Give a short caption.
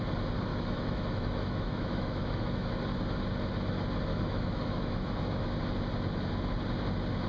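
Cirrus SR22's 310 hp six-cylinder engine and propeller running steadily in flight, heard inside the cabin as an even, unchanging drone.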